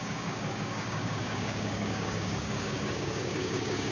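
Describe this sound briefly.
Cummins 6.7-litre inline-six turbo diesel of a 2012 Ram 2500 idling steadily, heard at the rear of the truck, shortly after its first start following a parts reinstall.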